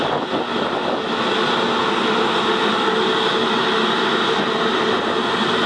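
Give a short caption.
Jet engines of several taxiing airliners at low thrust: a steady whine over a rumble.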